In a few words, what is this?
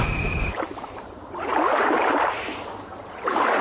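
water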